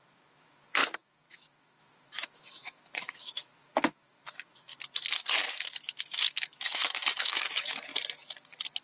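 Trading cards and their packaging being handled by hand: scattered clicks and taps, then a dense crackling rustle from about halfway in that runs for some four seconds.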